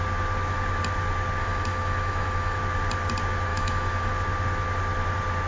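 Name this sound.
computer keyboard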